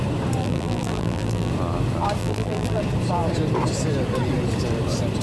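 Steady low hum inside an airliner cabin, with passengers talking indistinctly in the background.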